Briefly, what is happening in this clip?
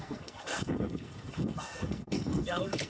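Wind buffeting the microphone and choppy water around a small open fishing boat, a gusty, uneven rumble.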